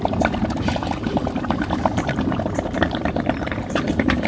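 Quicklime slaking in a wet sand and water hot-mix inside a galvanised metal dustbin, bubbling with a steady crackle of many small pops as the reaction heats the mix. The boil is milder than the mixer expected.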